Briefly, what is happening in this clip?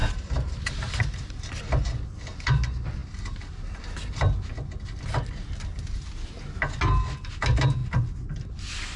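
Irregular clicks and metallic knocks of a long-handled socket wrench turning the rusty U-bolt nuts on a Citroën Relay van's rear leaf spring, the nuts coming off fairly easily.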